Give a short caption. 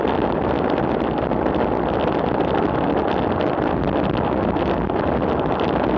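Steady wind rush over the microphone of a camera on a road bike descending fast, at about 45 to 60 km/h.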